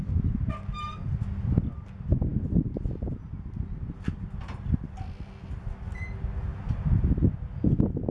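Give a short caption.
Wind buffeting the microphone in gusts over a faint steady low hum, with scattered clicks and metallic rattles from straps and trailer hardware as a hot tub is tied down on a utility trailer.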